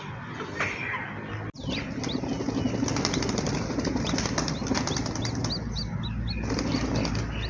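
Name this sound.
chick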